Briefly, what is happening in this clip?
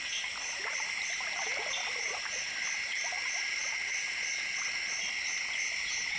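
Wetland chorus of frogs and insects.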